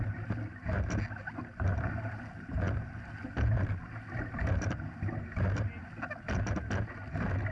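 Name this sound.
dragon boat paddling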